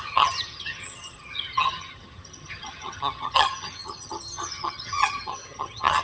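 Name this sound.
goose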